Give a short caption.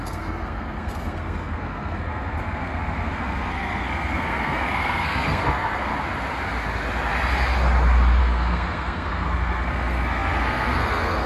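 City road traffic: vehicles passing one after another, each swelling and fading.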